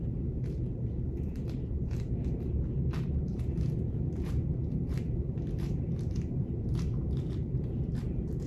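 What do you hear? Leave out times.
A mandarin orange being peeled by hand: the rind tears away in many short crackles and snaps, over a steady low background hum.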